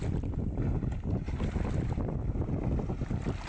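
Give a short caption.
Heavy splashing and churning water as a hooked giant stingray thrashes at the surface beside a small boat, with wind buffeting the microphone.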